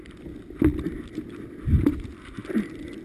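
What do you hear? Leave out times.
Handling noise from a Honda CRF150F dirt bike being hauled upright out of deep snow: a few sharp knocks and thumps.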